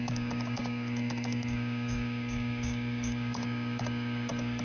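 Low, steady electrical hum with scattered soft clicks of a laptop being used, two sharper clicks about a second in and about four seconds in.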